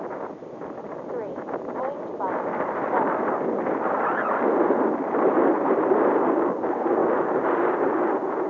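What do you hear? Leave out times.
Wind on the microphone.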